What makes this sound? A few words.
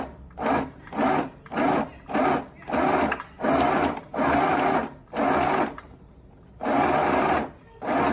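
sewing machine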